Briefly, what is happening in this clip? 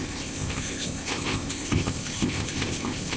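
Pressure washer jet hissing steadily as it sprays a car's wheel and lower body panels, water splattering off the surfaces.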